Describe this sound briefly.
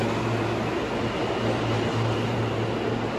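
New York City subway train moving through the station: a steady loud rumble of wheels on rail.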